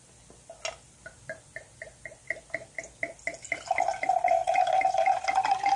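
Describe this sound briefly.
Red wine poured from a glass bottle into a stemmed wine glass.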